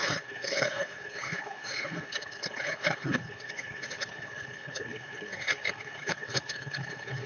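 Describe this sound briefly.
Belt-driven wood lathe running with a steady high tone while a hand-held turning tool scrapes and cuts the spinning wooden spindle in short, irregular strokes.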